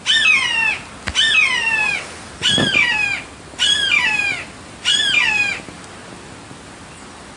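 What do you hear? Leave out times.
Hawk calling from a perch.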